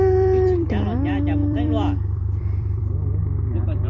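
A person's voice calling out in long, drawn-out held tones, two calls in the first two seconds, over a steady low engine hum.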